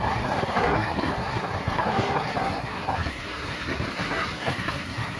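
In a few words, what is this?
locomotive horn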